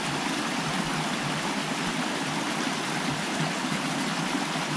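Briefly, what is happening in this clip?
Mountain stream rushing steadily, an even hiss of running water.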